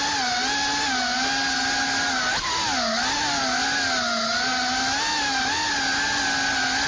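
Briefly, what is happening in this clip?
FPV freestyle quadcopter's electric motors and propellers whining loudly, the pitch wobbling up and down with the throttle.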